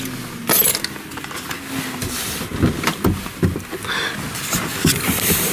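Keys jangling and scattered clicks and rustling as a man moves about in a parked truck's cab, with the handheld camera brushing against his clothes.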